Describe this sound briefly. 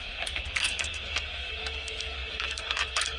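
Small plastic parts clicking and tapping as a screwdriver and fingers work a plastic model-car display stand to free the car from it. The clicks come irregularly, in short clusters.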